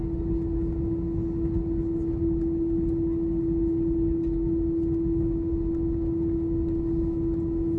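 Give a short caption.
Airbus A321's jet engines at idle heard inside the cabin during taxi: a steady hum with one constant tone over a low rumble.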